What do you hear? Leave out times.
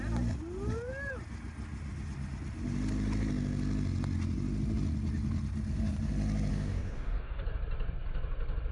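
1978 Honda CB750 Four's inline-four engine running and revving.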